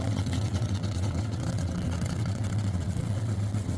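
Nostalgia funny car's engine idling steadily, a low even note with a rough crackle on top.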